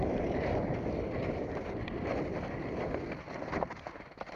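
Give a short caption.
Cross-country skis sliding fast over snow on a downhill, with wind rushing on the microphone.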